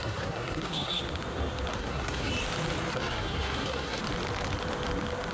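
Ola S1 Pro electric scooter riding in city traffic: wind and road noise with a faint steady whine held at one pitch. A brief high-pitched beep sounds about half a second in.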